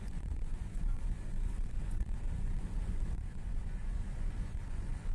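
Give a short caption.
Car driving at highway speed, heard from inside the cabin: a loud, steady low rumble of road and wind noise.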